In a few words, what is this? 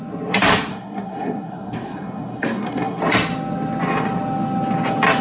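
metal fittings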